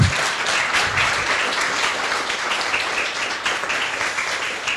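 Audience applauding, many hands clapping together in a steady, dense patter.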